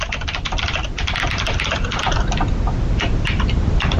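Typing on a computer keyboard: a quick run of key clicks for about two seconds, then a few scattered clicks.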